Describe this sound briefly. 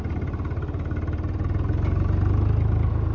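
Tractor diesel engine running steadily.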